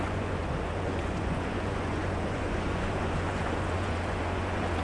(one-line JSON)
{"title": "Boulevard Vaufleury, Granville, France - 018 AMB GRANVILLE POINTE DU ROC MER LOIN OISEAUX BATEAUX MIX PRE 6 HAUN MBP 603 CARDIO ST AB", "date": "2021-05-28 11:43:00", "latitude": "48.83", "longitude": "-1.61", "altitude": "7", "timezone": "Europe/Paris"}